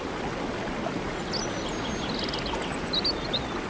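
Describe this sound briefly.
Nature ambience recording: a steady rush of flowing stream water.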